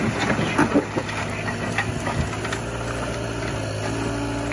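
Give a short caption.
Caterpillar 279C compact track loader's diesel engine running under working load, its pitch rising and falling with the throttle.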